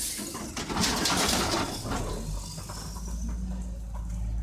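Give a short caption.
Natural-gas Mack LE automated side-loader garbage truck working close by: the engine runs under load while the hydraulic lifting arm and compactor whine, squeal and clank, with several loud bursts of noise.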